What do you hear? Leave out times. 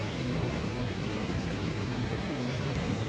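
Waterfall and white-water rapids rushing in a steady, continuous roar of water.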